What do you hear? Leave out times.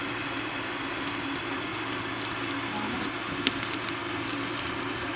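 A RAW cigarette rolling machine being rolled back and forth by hand: the apron scratches and rustles over the rollers around the tobacco.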